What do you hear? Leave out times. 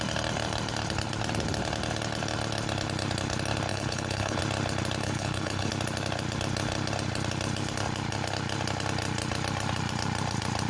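49cc gasoline bicycle engine idling steadily while its idle speed screw is turned out to bring the idle down.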